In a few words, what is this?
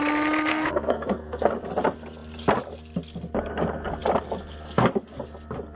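toy truck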